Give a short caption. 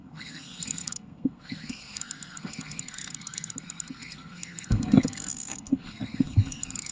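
Spinning reel being wound in during a lure retrieve: irregular mechanical clicks from the reel and a high hiss that comes and goes.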